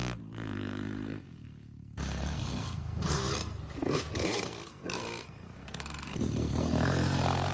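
Dirt bike engines revving hard again and again, pitch climbing and falling, as the rear wheels spin to roost mud. The sound breaks off abruptly a couple of times.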